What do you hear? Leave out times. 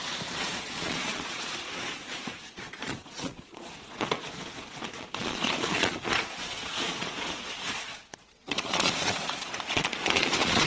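Bubble wrap and plastic packing crinkling and rustling as hands pull it out of a cardboard box, in uneven handfuls with brief pauses.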